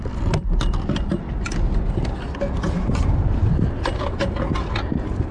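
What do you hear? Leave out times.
Irregular sharp clicks and knocks of fishing gear handled on bare granite rock: a landing net with a telescopic metal handle being moved and set down on the stone.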